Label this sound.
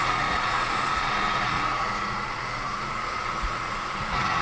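belt sander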